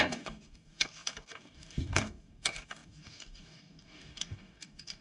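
Hand ratchet wrench clicking in short, irregular runs as a bracket bolt is loosened.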